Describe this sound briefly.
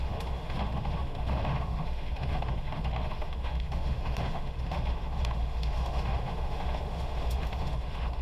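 Ford Fiesta 1.2's four-cylinder petrol engine running hard under racing load, heard from inside the cabin, over a steady low rumble from the rough dirt track, with scattered sharp ticks.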